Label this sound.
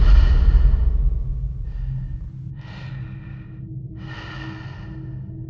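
sound effect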